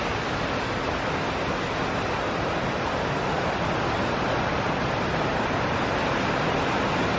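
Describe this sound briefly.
Steady rush of ocean surf breaking on the shore, an even wash of noise with no distinct events.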